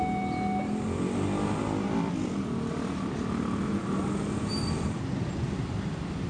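Level-crossing warning alarm sounding its two alternating tones, which stop about half a second in, followed by loud, continuous vehicle noise with shifting engine pitches that runs until the sound cuts off at the very end.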